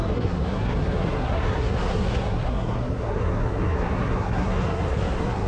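Ocean surf breaking and foamy water washing up the beach, a steady rushing noise, with strong wind buffeting the microphone.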